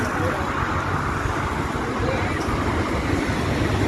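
Street ambience: steady road-traffic noise with a low rumble.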